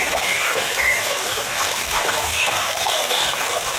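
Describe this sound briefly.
Water of a small cascading stream rushing and splashing over rocks, a steady, even rush with little depth.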